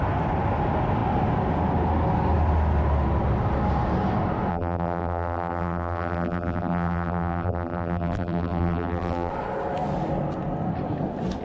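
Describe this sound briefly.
Steady rumble of road traffic passing on a bridge.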